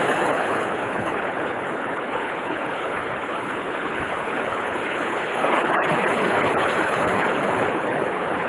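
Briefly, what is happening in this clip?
Sea surf washing against a rocky shore.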